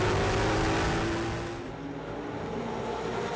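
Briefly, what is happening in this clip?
Onboard sound of a Ford Mustang race car under hard acceleration, engine and wind noise together.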